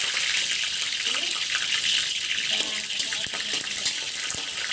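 Hot ghee sizzling in a wok as leaves fry in it, a steady hiss, with a couple of light knocks from a metal spatula about midway.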